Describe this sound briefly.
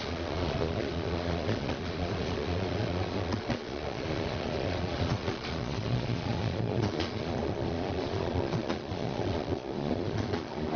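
Passenger train carriage running along the track: a steady rumble of wheels on rails with scattered clicks of clickety-clack.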